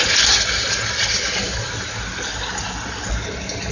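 Plantain slices frying in hot oil in a pan: a faint, steady crackling sizzle that slowly grows quieter.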